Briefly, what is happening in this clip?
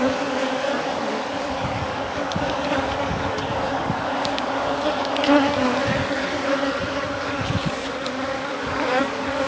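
Honey bees buzzing in a steady, pitched hum from an open hive full of bees. Now and then a single bee flies close past.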